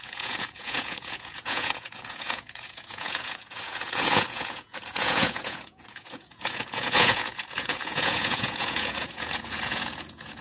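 Clear plastic poly bag crinkling and rustling in irregular bursts as it is opened and a cloth onesie is pulled out of it, loudest in the middle and dying away near the end.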